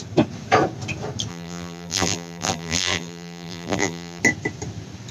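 Handling noise close to the microphone: irregular light taps, knocks and clicks, with a couple of brief rustling scrapes, as things are moved about and searched through.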